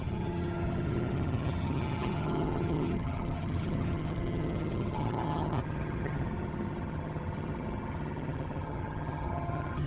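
John Deere 35G mini excavator working, its diesel engine running steadily with whining tones that come and go as it digs. The sound steps down a little about six seconds in.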